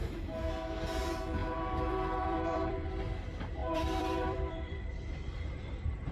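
A diesel locomotive's air horn blows a chord: the tail of one blast right at the start, a long blast of about two seconds beginning half a second in, and a short one about four seconds in. Under it runs the low, steady rumble of freight cars rolling over the rails.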